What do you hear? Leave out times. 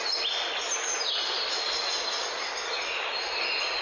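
Several songbirds singing and calling over a steady background hiss.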